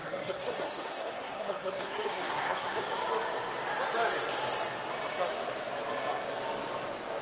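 Indistinct, echoing chatter of people in a large sports hall, with no single voice standing out.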